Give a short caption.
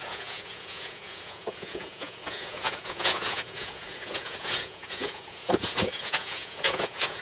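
Light knocks, taps and rustles of small board pieces being handled and set down on a wooden workbench.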